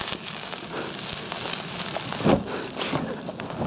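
Advent wreath burning in open flames, with a steady crackle and hiss. Two louder knocks come about halfway through and near the end.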